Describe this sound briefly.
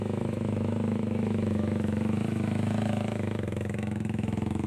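Small motorcycle engine running steadily close by with a fast, even pulse.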